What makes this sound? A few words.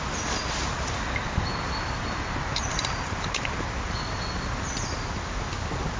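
woodland ambience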